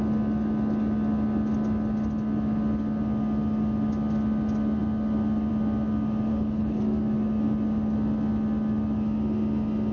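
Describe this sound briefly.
Airbus A320 jet engines at climb power, heard inside the cabin next to the wing: a steady drone of engine and airflow noise with a strong low hum and several fainter steady tones above it.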